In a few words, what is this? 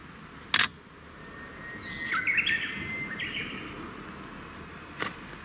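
bird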